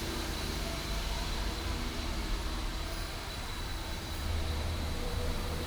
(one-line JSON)
{"title": "Sec., Keelung Rd., Da’an Dist., Taipei City - Traffic Sound", "date": "2015-07-17 08:31:00", "description": "Traffic Sound, Walking in the street, Working hours, A lot of cars and locomotives", "latitude": "25.02", "longitude": "121.55", "altitude": "15", "timezone": "Asia/Taipei"}